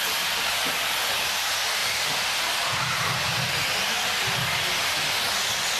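Steady hiss of electric 1/8-scale RC buggies racing on a dirt track, their motors running and tyres working the loose dirt.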